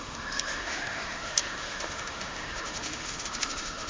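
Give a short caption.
Light clicks and knocks of wooden boards and corner clamps being handled on a workbench.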